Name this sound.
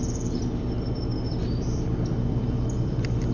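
songbird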